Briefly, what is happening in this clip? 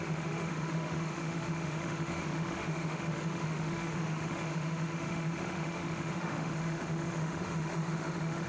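Engine-room machinery of a ship running with a loud, steady drone.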